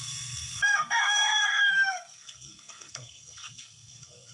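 A rooster crowing once, loud, starting about a second in and lasting just over a second, its call ending in a falling tone.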